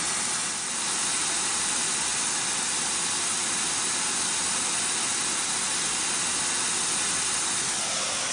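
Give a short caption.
Oxy-acetylene powder spray-welding torch hissing steadily as it sprays a build-up coat of metal powder onto a turning motor shaft journal.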